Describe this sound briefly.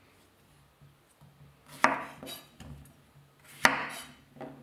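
A knife slicing lengthwise through a cucumber on a wooden cutting board.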